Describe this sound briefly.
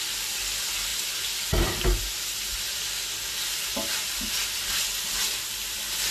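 Shredded cabbage sizzling in a frying pan over onions, a steady hiss.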